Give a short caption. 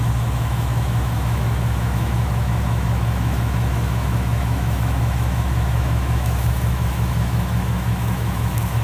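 KiHa 120 diesel railcar's engine idling steadily: a low, even throb.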